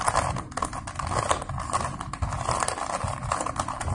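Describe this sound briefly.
A plastic 3x3 Rubik's cube being scrambled by hand: its faces turned in quick succession, making a faint, irregular stream of plastic clicks and rattles with a few brief pauses.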